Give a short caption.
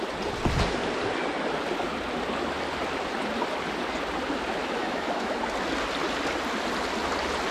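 Shallow river rapids rushing steadily over boulders. A few short low thumps sound over it.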